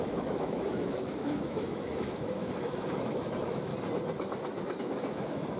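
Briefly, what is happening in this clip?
Mixed freight cars (boxcars, a tank car, covered hoppers) rolling past: the steady noise of steel wheels running on the rails.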